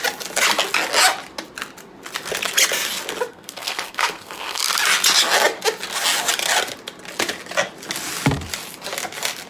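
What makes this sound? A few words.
balloon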